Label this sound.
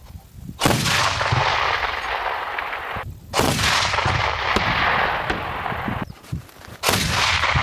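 autocannon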